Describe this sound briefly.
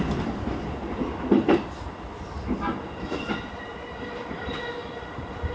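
JR East E233-series electric train slowing into a station, heard from the driver's cab.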